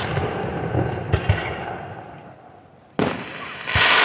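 Aerial fireworks bursting overhead. A bang fades out, two small pops follow about one and a half seconds in, and another sharp bang comes near the end, followed by a swelling hiss.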